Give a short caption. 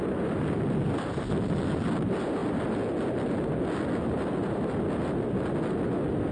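Loud, steady rush of freefall wind buffeting a camera's microphone during a tandem skydive.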